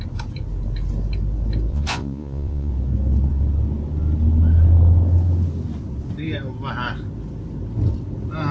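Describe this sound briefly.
Car engine pulling away and accelerating.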